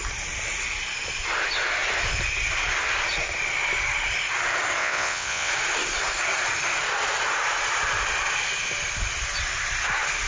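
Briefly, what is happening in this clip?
A garden hose's shower-spray nozzle spraying water onto leafy plants.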